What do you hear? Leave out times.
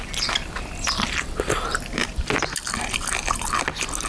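Close-miked mouth sounds of eating a spicy chicken-feet salad with instant noodles.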